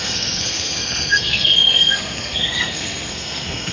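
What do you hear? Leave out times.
Outdoor ambience with scattered short bird chirps, opening with a brief loud rush of noise.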